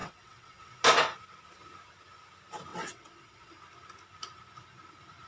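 Handling noise from a white plastic CCTV camera and its swivel mounting bracket: a few separate plastic knocks and clicks as the parts are turned and fitted, the loudest about a second in.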